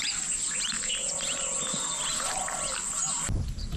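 Birds chirping, a string of short calls. About three and a half seconds in, the sound cuts abruptly to a low rumble.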